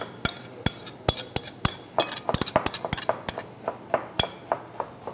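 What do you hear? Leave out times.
A metal spoon clinking and scraping against a ceramic plate and a glass mixing bowl as garlic and ginger paste is scraped into the bowl.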